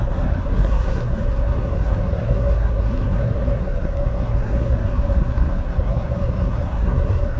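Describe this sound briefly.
Volvo semi-truck driving at a steady speed: an even, loud low rumble of engine and road noise with a constant hum over it, unchanging throughout.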